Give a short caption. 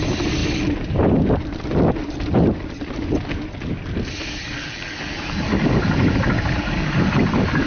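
A mountain bike rolls fast down a dirt singletrack. Wind rushes over the bike-mounted camera's microphone, the tyres roll on dirt, and the bike jolts and rattles over bumps at irregular intervals.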